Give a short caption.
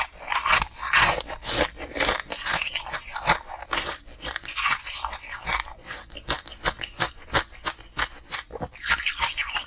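Ice being bitten and chewed: a dense, continuous run of crisp cracks and crunches.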